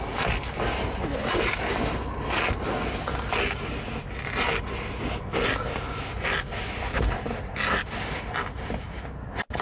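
Hands working the front edge of a convertible's fabric soft top free of the roof frame: short scrapes and rustles of fabric and plastic, about one a second.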